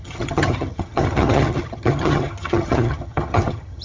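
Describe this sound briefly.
Plastic garbage-cart lid rattling and scraping in three long bouts as it is yanked at, held shut by sticky aphid honeydew, with faint bird chirps in the quieter gaps.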